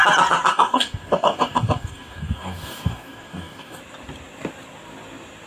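A man's loud wordless vocal outburst as he takes a bite of sushi: a rising cry that breaks into a quick run of short pulses for about a second, then softer low mouth sounds while he chews.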